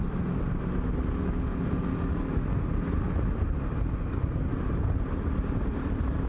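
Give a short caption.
Scooter engine running under a steady rush of wind on the microphone while riding, its hum drifting gently up and down in pitch.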